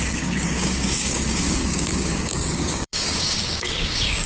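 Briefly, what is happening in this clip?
Soft rustling and light crackling in long grass.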